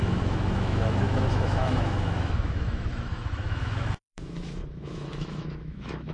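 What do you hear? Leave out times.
Small motorcycle engine running steadily while ridden along a rough dirt track, its low note rising and falling with the throttle, over a rumble of wind on the microphone.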